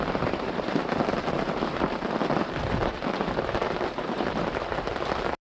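Steady rain falling, a dense even hiss of many drops, heard from under an RV awning. It cuts off abruptly near the end.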